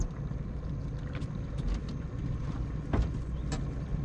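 Small boat's outboard motor idling with a low, steady hum, with a few light knocks. A sudden loud rush of noise comes right at the end.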